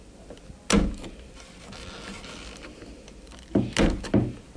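Flathead screwdriver working trimmer line off the cleats of a Bosch grass trimmer's plastic spool: a sharp click about a second in, then a quick run of clicks and snaps near the end.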